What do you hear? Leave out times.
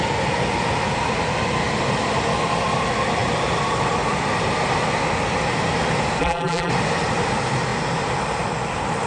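Twelve-car EMU3000 electric multiple unit pulling out of the station and gathering speed: wheels rumbling on the rails, growing slowly louder, with the traction motors' whine rising steadily in pitch as it accelerates.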